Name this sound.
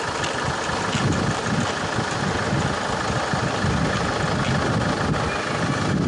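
crossing bell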